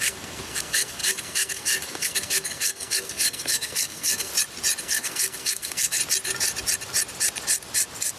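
Rubber-tapping knife shaving a thin strip of bark along the tapping cut of a para rubber tree: a quick run of short, crisp scraping strokes, about four a second, that stops just before the end.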